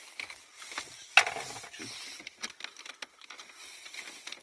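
Plastic centre-console trim of an Opel Insignia being pulled against its retaining clips. There are scattered clicks and creaks, and one sharp snap about one and a half seconds in.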